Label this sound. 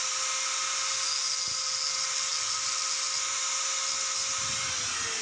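angle grinder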